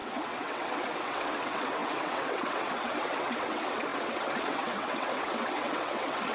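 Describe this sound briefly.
Stream water running steadily.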